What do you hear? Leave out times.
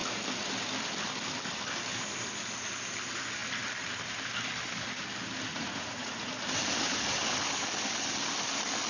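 Plarail Advance battery-powered toy trains running on plastic track: a steady whirring of small gear motors and wheels.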